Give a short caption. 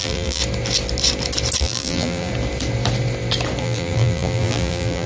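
Hakko 937-clone soldering iron's metal barrel and knurled nut being handled over its ceramic heating element.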